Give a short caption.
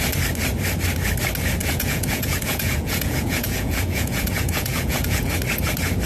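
Wooden hand-drill spindle spun back and forth between the palms in the notch of a wooden hearth board: a quick, even rhythm of wood rubbing on wood. This is the friction-fire drilling that builds up an ember coal in the notch.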